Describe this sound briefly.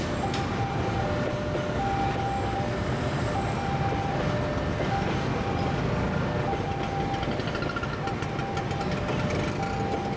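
Passenger train coaches rolling past over a level crossing with a steady rumble and wheel clatter. The crossing's electric warning alarm sounds throughout, a repeating two-tone signal alternating high and low.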